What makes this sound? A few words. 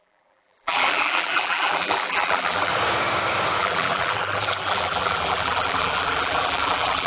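motorcycle engine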